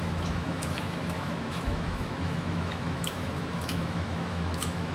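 Steady low hum of a kitchen vent fan, with faint chewing and scattered small clicks of someone eating by hand.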